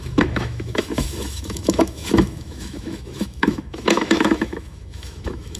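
Irregular knocks, rattles and scrapes as debris and loose coins shift inside the plastic collection tank of a Milwaukee 2-gallon wet/dry vac while it is tipped and shaken. A hand then sifts through the sand and grass in the tank.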